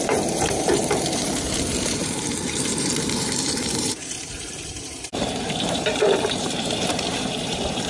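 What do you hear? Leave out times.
Bacon, and later beaten eggs, sizzling in frying pans on a two-burner propane camp stove, with clicks of tongs against the pan.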